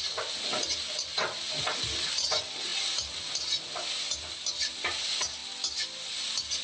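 Sliced vegetables sizzling in hot oil as they are stir-fried in an iron wok, with a flat metal spatula scraping and tossing them in repeated strokes about once or twice a second over a steady hiss.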